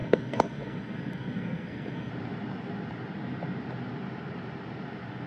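Steady road and engine noise of a moving car heard from inside the cabin, with two sharp clicks less than half a second in.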